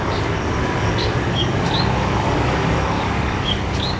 Ln., Jinhe Rd., Zhonghe Dist., New Taipei City - Bird calls
Bird calls
Sony Hi-MD MZ-RH1+Sony ECM-MS907
New Taipei City, Taiwan, 14 February 2012, ~16:00